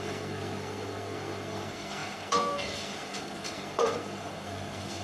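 Two sharp ringing clinks of kitchen cookware or dishes, about a second and a half apart, over a steady low hum.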